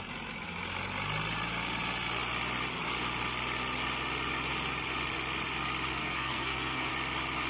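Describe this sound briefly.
Swaraj 855 tractor's three-cylinder diesel engine under full load, straining to drag a fully loaded trolley that is stuck in soft sand.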